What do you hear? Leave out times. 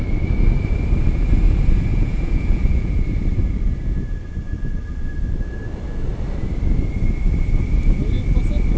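Wind rushing over an action camera's microphone in flight under a tandem paraglider, a loud steady low rumble.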